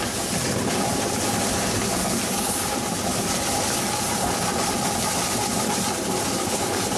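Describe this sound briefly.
Steady rushing and scraping of skiing downhill: skis sliding over the snow, with air rushing over the microphone.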